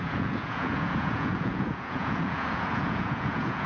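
Wind buffeting the microphone outdoors: a rough, fluttering low rumble over a steady hiss.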